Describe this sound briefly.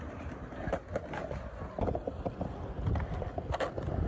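Skateboard wheels rolling on concrete, broken by sharp clacks of tail pops and landings, with the scrape of a board grinding a concrete ledge.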